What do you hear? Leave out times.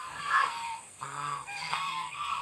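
Domestic geese honking at intervals.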